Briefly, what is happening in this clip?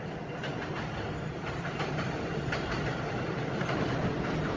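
NYC Subway R211A train approaching along the track, its rumble growing steadily louder.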